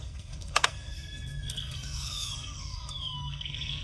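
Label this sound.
animal calls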